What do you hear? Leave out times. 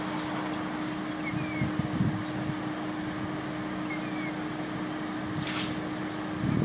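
Vehicle engine idling with a steady low hum.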